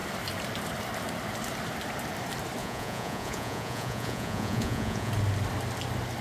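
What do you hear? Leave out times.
Steady rain falling in gusty wind.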